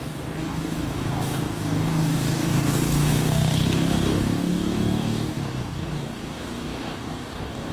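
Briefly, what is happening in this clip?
A large intercity coach's diesel engine rumbles slowly by close at hand.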